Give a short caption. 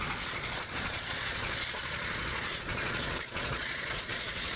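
An engine running steadily under a loud hiss, with frequent short scrapes and crunches of steel shovels digging into wet river gravel.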